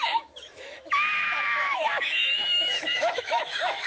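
A man laughing uncontrollably in high-pitched squealing wheezes: two long held squeals of about a second each, then short choppy bursts of laughter near the end.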